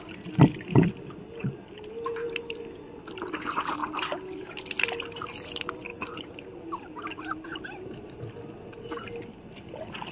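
Water splashed over the body by hand, dripping and pattering onto the floor, with two louder thumps about half a second in.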